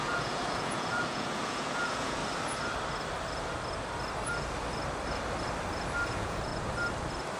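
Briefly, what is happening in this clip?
A parade of fire trucks rolling slowly past, with engines running and tyres on the road.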